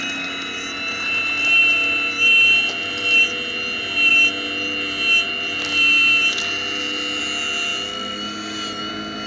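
Radio-controlled scale Hitachi 870 excavator's drive whining steadily at a high pitch, surging briefly louder about six times between about one and a half and six seconds in as the arm and bucket dig into the soil and lift a load.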